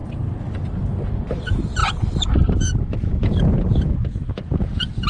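Car-window marker squeaking in short strokes across glass, a few high-pitched squeaks through a steady low rumble; the marker leaves almost no visible line.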